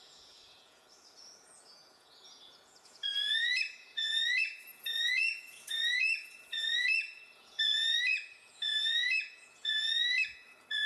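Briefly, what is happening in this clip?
Bald eagle calling.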